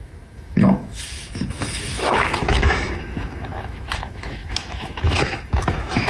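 Hands demoulding cured epoxy resin pieces from a silicone mould: a sharp knock about a second in, then a flurry of rubbing and knocking sounds and scattered small clicks as the mould is flexed and the pieces are pressed out.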